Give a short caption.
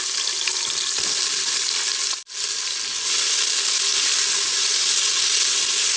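Diced red onion sizzling as it fries in hot avocado oil in a metal pot, stirred with a spatula.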